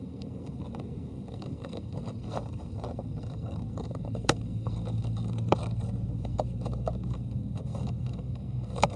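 A vehicle going by, a low rumble that swells in the middle and eases off near the end. Scattered clicks and scrapes of a cardboard toy box being handled sound over it.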